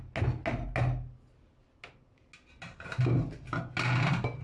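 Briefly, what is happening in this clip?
Irregular clattering and knocking of kitchenware: an electric hand mixer with its beaters, a plastic mixing bowl and a plate being handled and set down, in scattered bursts with short quiet gaps and one sharp knock in the later part.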